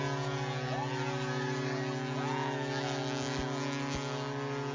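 Ship's horn sounding one long, steady blast, marking the equator crossing, with cheering voices over it.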